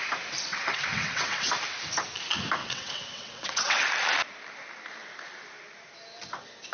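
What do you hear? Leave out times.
Table tennis ball being struck back and forth by bats and bouncing on the table in fast rallies, a quick series of sharp clicks.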